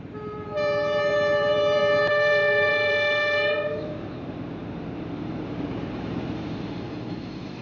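Diesel locomotive sounding its horn, a loud multi-note chord held for about three seconds, then the steady rumble of the train running along the track.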